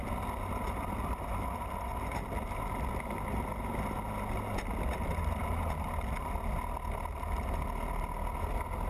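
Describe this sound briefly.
A racing kart's engine running continuously at race speed, loud and close, heard from a camera mounted on the kart itself.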